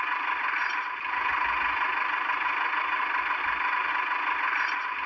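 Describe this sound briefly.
Steady engine-like running sound with no deep bass.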